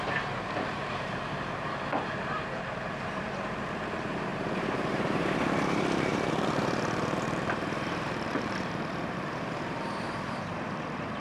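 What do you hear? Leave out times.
Kobelco SK120 crawler excavator's diesel engine running steadily as the machine crawls up wooden ramps onto a truck's lowboy trailer.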